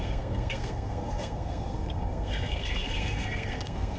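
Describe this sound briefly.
Spinning reel cranked in two short spells, a fast clicking whir, as a hooked fish is reeled in against the rod's bend. Wind rumbles on the microphone throughout.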